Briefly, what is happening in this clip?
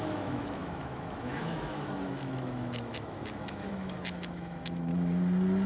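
Tuned Porsche racing engine heard from inside the cabin, accelerating hard.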